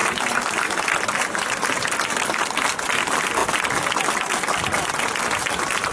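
A stadium crowd applauding, with many hands clapping steadily and spectators clapping close by.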